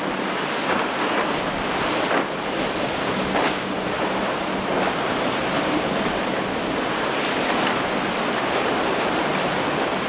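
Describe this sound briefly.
Outboard engines of center-console boats running hard through choppy inlet water, with surf splashing and wind buffeting the microphone.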